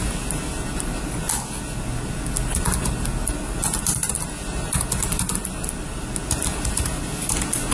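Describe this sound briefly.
Typing on a computer keyboard: irregular keystroke clicks, some in quick runs and some single, with short pauses between.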